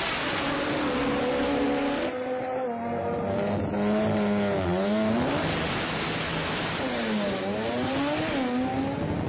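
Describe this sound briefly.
Rotary-engined drag cars running hard: the engine pitch repeatedly climbs and drops as they rev and shift, with several louder surges and quick up-and-down revving in places.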